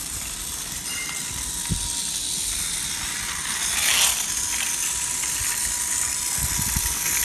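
Motorised toy Thomas engine's small battery motor whirring steadily as it runs along plastic track, with a few short knocks from the track pieces and blocks.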